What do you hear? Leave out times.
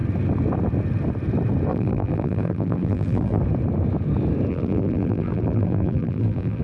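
Riding noise from a motor scooter on a rain-soaked road: a steady, loud wind rumble on the microphone, mixed with the scooter's running engine and its tyres on wet pavement.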